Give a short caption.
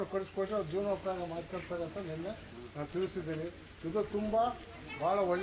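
Steady, high-pitched chirring of insects, typical of crickets, running without a break under a man's speech.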